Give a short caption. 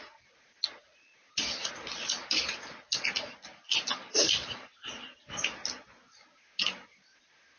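Close-miked eating sounds: wet chewing and lip-smacking clicks, with fingers mixing rice on a plastic plate.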